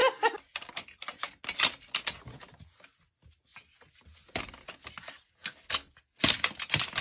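A brief laugh at the start, then a run of quick, irregular clicks and knocks lasting several seconds; near the end a steady hum sets in.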